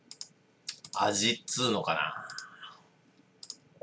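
A man's wordless voice, rising and falling for about two seconds in the middle, with a few light sharp clicks before and after it.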